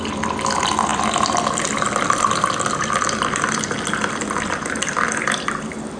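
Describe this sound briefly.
Hot coffee poured from a glass French press into a glass mug over cheese cubes.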